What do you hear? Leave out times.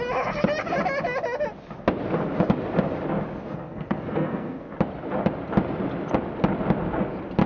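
Fireworks display: a rapid, irregular series of bangs and crackles from bursting shells.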